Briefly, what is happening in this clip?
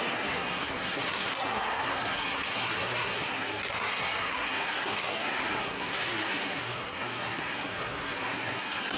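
Ice hockey play in an indoor rink: skates scraping the ice under a steady wash of noise, broken by a few sharp knocks of sticks and puck.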